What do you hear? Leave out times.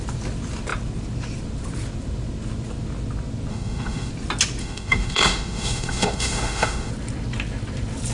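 Close-up eating sounds: chewing crisp grilled pork belly, with light clicks of chopsticks against the plate and griddle.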